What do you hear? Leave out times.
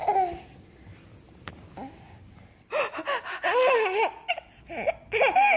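Baby laughing in bursts of high-pitched giggles.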